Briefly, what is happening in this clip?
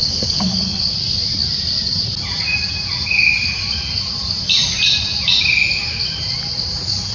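Insects calling in a steady high drone over a low background rumble of forest ambience.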